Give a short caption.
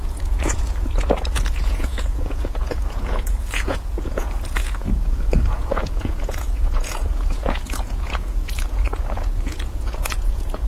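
Close-miked eating: a person bites and chews a soft egg-and-bread roll, with many sharp irregular mouth clicks and smacks over a steady low hum.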